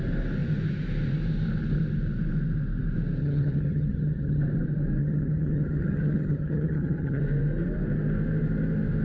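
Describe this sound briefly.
Ice-racing car's engine running hard under load, its pitch rising and falling as the driver accelerates and lifts through the corners of an ice track, heard onboard.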